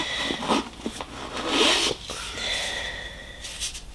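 Foam footbed being pulled out of a Hi-Tec Penrith kids' hiking boot: the insole rubs and scrapes against the boot's lining, in uneven strokes that are loudest about one and a half seconds in.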